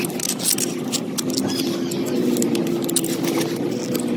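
Scattered light metallic clicks and ticks of tongue-and-groove pliers gripping and turning a brass hose bib.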